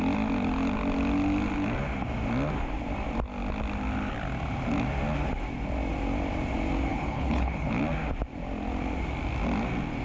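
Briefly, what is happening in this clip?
Motocross bike engine running hard and steadily, its pitch rising and falling with throttle and gear changes, dipping briefly a few times.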